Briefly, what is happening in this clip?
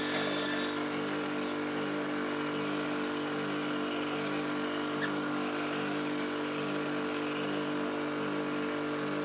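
Ruris Pro Power Jet 1900 pressure washer running steadily, its induction motor and pump giving a constant hum under the hiss of water spraying from the rotary brush attachment.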